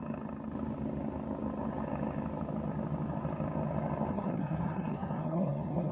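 Helicopter flying past: a steady drone of rotor and engine with a fast, even chop.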